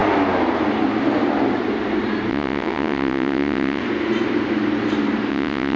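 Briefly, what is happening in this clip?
Steady urban traffic rumble dominated by a vehicle engine.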